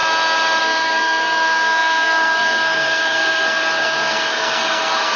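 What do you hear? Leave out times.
DeWalt router spinning on a Shapeoko 3 CNC machine as its bit cuts a circular groove in MDF: a steady, high machine whine with several held tones over a constant rush. A vacuum is drawing dust through the router's brush dust shoe.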